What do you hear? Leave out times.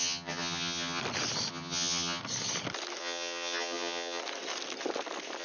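A thin plastic bag crinkling and rustling as a man breathes in and out of it through its valve, with scattered small clicks of the plastic.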